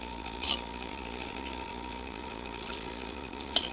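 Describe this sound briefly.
Electric fan running with a steady hum.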